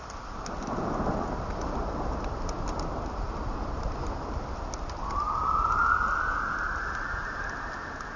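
Rain and dripping water in a wet city street, with sharp drip ticks over a steady hiss. About four and a half seconds in, a distant siren wail rises in pitch and holds.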